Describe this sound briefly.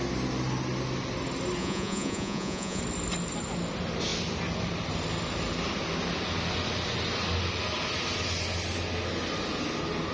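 A vehicle engine running steadily at idle, a constant mechanical hum and hiss with no changes in speed.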